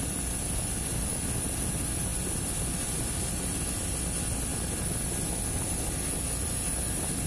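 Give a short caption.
Refrigeration condensing unit running: the scroll compressor and its condenser fan make a loud, steady rushing noise that starts abruptly. The compressor has just been topped up with oil and is running so its oil level shows in the sight glass.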